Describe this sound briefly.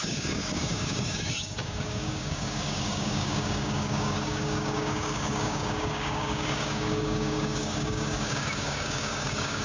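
Wheeled excavator's diesel engine running steadily under hydraulic load while an engcon SWD hydraulic rotating brush sweeps loose soil and gravel, a steady brushing hiss over the engine tones.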